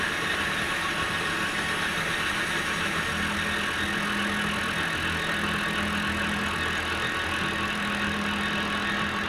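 Manual Victor lathe running steadily, its chuck spinning an aluminum part while a facing cut is taken across the face, a steady machine whine with a faint low hum.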